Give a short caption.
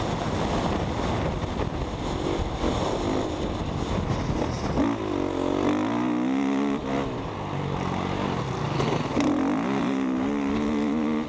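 KTM 250 EXC-F single-cylinder four-stroke enduro bike engine heard on board while racing on a dirt track, revving hard with its pitch climbing and dropping again and again as the throttle is worked and gears change.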